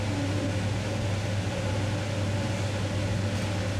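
Steady low hum with an even hiss over it, a constant fan-like background drone that does not change.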